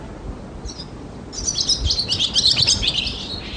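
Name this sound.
bird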